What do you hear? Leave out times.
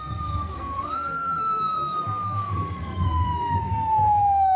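Police patrol pickup's siren wailing.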